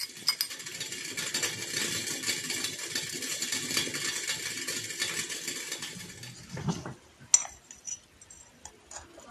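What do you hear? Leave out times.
A metal spoon clinking and scraping against a bowl holding dry garden cress seeds, many sharp ringing clinks in quick succession.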